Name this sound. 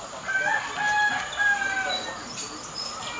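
bird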